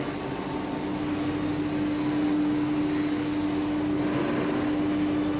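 Steady machinery hum with a constant droning tone over an even background noise.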